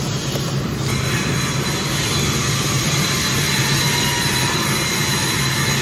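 Electric induction cooking mixer running steadily, its agitator churning thick paste around the stainless steel kettle, with a constant low hum.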